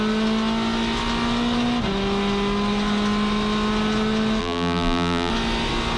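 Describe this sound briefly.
Mini John Cooper Works WRC's turbocharged 1.6-litre four-cylinder rally engine, heard from inside the cabin, revving hard and changing up through the gears with sharp drops in pitch at each shift.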